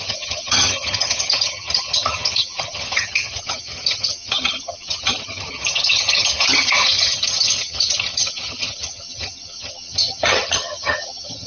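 Maida puri deep-frying in hot oil in a steel pot: a steady sizzle with bursts of sharp spitting crackles as the steel katori mould is lifted out and the puri is moved, including a few louder snaps. The crackling dies back to the sizzle for a couple of seconds near the end, then flares briefly once more.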